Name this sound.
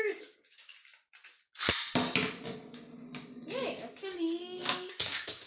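spinning top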